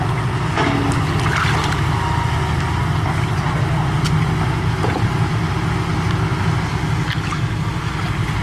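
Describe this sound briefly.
Water splashing and sloshing in scattered bursts as a person wades chest-deep through a muddy ditch and gropes under the surface, over a steady low rumble.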